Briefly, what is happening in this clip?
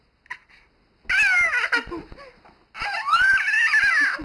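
Baby giving a short coo.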